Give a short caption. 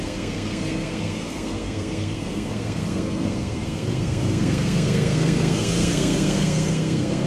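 Metal lathe running, its spindle turning a steel shaft with a steady machine hum.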